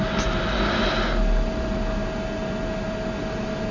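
Ballpoint pen scratching on paper for about a second near the start as a line is drawn, over a steady background hum.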